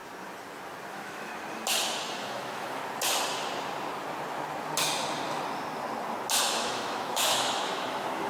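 Light switches clicking off one after another: eight sharp clicks at uneven gaps of one to two seconds, each ringing out in a long echo through a large empty hall, over a faint low hum.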